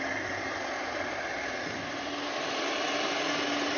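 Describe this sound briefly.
Electric hand mixer running steadily, its beaters whipping condensed milk into whipped cream until it thickens.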